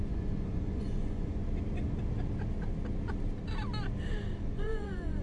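Steady road and engine rumble heard inside a vehicle's cab at highway speed. About four and five seconds in there are a few short pitched sounds that fall in pitch, like a brief voice.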